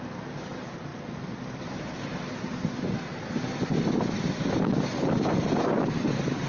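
Open-top double-decker tour bus running along a city street, with a steady low engine hum. From about halfway through, louder irregular rumbling surges come in.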